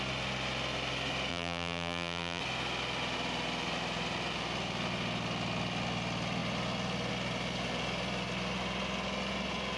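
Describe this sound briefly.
Massey Ferguson tractor's diesel engine running steadily under heavy load, hauling a towering sugarcane trolley.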